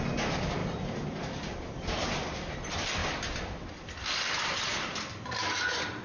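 Mine-shaft lift cage running, with mechanical rattling and sliding that rise and fall in several surges, and a sharp metallic clank near the end.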